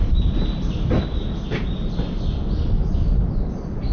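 Birds calling in woodland, one holding a thin high note for about two seconds while others give short chirps, over a low rumble of wind on the microphone. Two sharp taps about a second in, like footsteps on stone.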